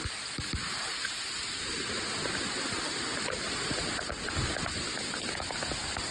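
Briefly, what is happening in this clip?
Steady hiss of rain falling in a forest.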